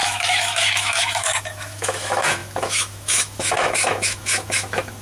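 A metal spoon stirring liquid pancake mixture in a small glass bowl, scraping and clinking rapidly against the glass. About halfway through, this gives way to a string of separate light knocks of a spoon against a glass bowl.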